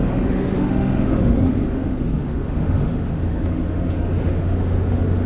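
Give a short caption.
Tour bus engine running with road noise as the bus drives along, heard from inside the cabin: a steady low drone that changes little.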